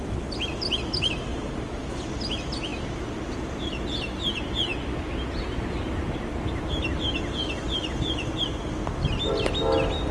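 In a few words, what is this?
bird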